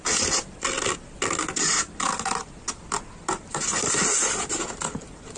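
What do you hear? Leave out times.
Scissors cutting through thin patterned card in an irregular string of short, faint snips and scrapes.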